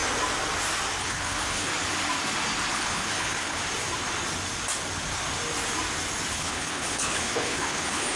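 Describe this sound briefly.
Street-food kitchen ambience: a steady hissing rush with a few light clinks of metal pots and utensils.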